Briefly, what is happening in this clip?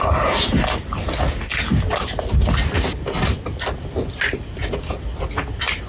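Close-miked eating sounds: wet chewing and lip-smacking as chicken curry meat is bitten off the drumstick and chewed. Irregular clicks and smacks, with a few soft low thumps.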